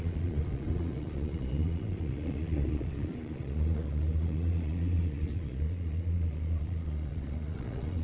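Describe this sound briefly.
A long freight train's wagons rolling past at steady speed: a continuous rumble of steel wheels on the rails, even in loudness.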